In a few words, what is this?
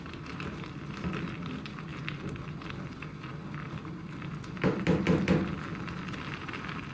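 boiling water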